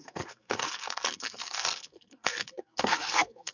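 A 2013-14 Contenders hockey card box being opened and its foil-wrapped packs pulled out: cardboard and foil rustling and crinkling in irregular bursts, the longest about half a second in, with a few light clicks.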